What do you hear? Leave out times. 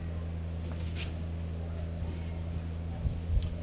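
Steady low electrical hum.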